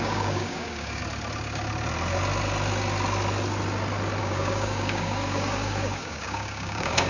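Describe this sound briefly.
Diesel engine of a JCB 3DX backhoe loader running as its front loader bucket works soil.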